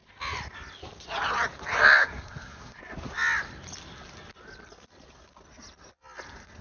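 House crows cawing: a run of harsh calls in the first half, the loudest about two seconds in, and fainter calls near the end.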